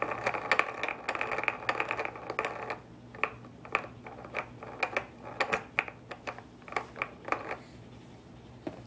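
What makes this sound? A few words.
baby toy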